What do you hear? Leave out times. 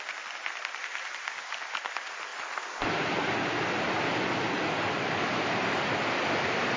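Steady rushing of river rapids, a loud even roar of water.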